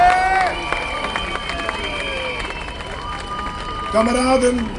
Brussels, Manifestation in front of Electrabel.
Manifestation devant Electrabel.